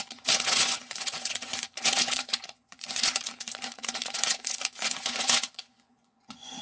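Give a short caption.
Plastic Jin Ramen instant-noodle packet and its seasoning sachets crinkling as they are handled and opened.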